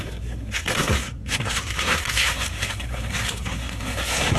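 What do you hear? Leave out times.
Handling noise from a phone camera and plush toys being carried and moved about: scattered scraping, rustling and clicks in bursts.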